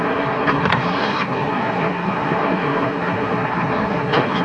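Steady running noise of a shrimp fishing boat's engine, with a few sharp clicks and knocks, a cluster about a half to one seconds in and two more near the end.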